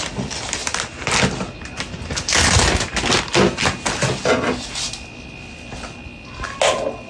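Irregular taps, clicks and plastic rustling from cleaning up on a hardwood floor, with a louder rustle about two and a half seconds in and a single sharp knock near the end.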